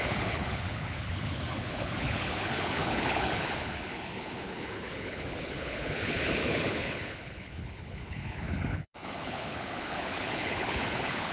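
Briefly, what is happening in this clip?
Small waves breaking and washing up a sandy beach.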